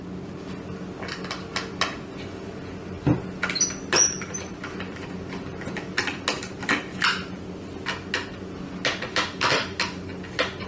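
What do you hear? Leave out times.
Screwdriver backing the top-cover screws out of an Orpat OEI-177 dry iron's plastic housing: irregular small clicks, taps and scrapes of metal on plastic as the screws turn and the parts are handled.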